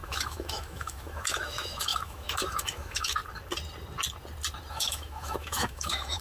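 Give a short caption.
Close-miked chewing of crispy deep-fried pork knuckle eaten by hand.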